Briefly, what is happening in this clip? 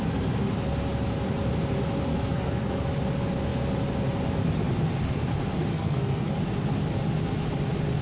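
Interior of a 2012 Gillig Low Floor transit bus.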